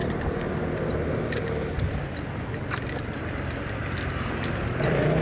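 Steady low hum and hiss with scattered small clicks and light rattles, and a louder rushing noise that swells in about four and a half seconds in.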